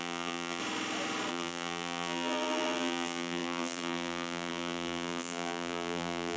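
Electric multiple-unit (EMU) local train moving slowly through a station, its traction motors giving a steady electric whine of several tones, with a few sharp high clicks from the running gear.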